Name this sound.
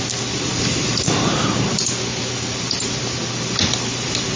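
computer mouse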